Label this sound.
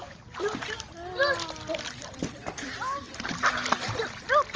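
child splashing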